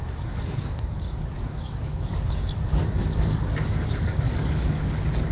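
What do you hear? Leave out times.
A vehicle engine running nearby: a steady low hum with a few held low tones over a rumble.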